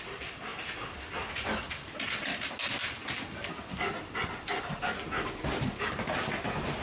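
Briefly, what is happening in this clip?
A White Swiss Shepherd dog panting faintly as it walks to its bed, with short, irregular ticks of its steps.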